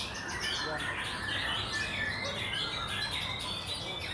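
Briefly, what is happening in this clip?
Several caged white-rumped shamas (murai batu) singing at once in a contest round. Rapid, varied whistled and chattering phrases overlap without a break.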